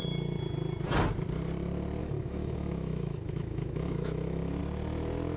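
Suzuki GN125's single-cylinder engine running as the bike rides off, cold and carbureted, so it is not revving freely; its pitch rises near the end. A chime rings out at the start, and there is a brief burst of noise about a second in.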